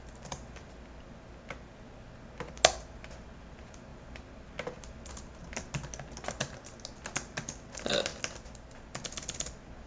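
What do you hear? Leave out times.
Typing on a computer keyboard.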